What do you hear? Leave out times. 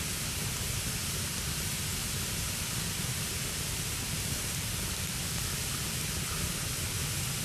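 Wood fire burning with a steady, even hiss.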